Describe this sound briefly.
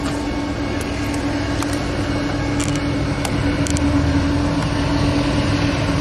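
Diesel freight locomotive approaching on the main line, its engine running with a steady drone that grows gradually louder.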